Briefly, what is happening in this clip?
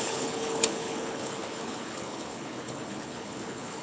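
Inside a moving car.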